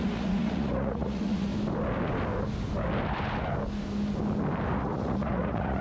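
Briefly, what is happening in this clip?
Jet ski engine running at speed, a steady drone that steps up and down in pitch a few times as the throttle changes, over the rush of spray along the hull and wind on the microphone.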